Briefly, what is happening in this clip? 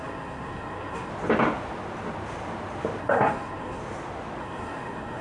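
Clinks and knocks against a stainless steel mixing bowl as sugar is tipped in from a small bowl and the batter is stirred with a utensil: about five separate sharp knocks at irregular intervals.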